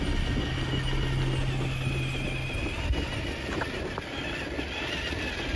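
Electric motor and gear drive of a Traxxas TRX-4 RC crawler truck running, with a high whine that wavers up and down as the throttle changes. A few light clicks are heard a little after three and four seconds in.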